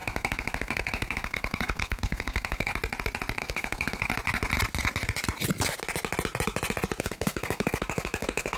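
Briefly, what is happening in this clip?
Fingers tapping rapidly on a green plastic gift card held close to a microphone.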